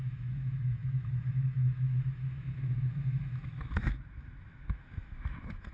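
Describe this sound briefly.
Wind buffeting an action camera's microphone in paragliding flight: a steady low rush and rumble.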